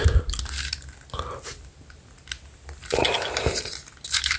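Hard plastic parts of a Transformers Dead End toy car clicking and scraping as they are handled and pulled apart: a few faint clicks near the start, then a short cluster of scrapes and clicks about three seconds in.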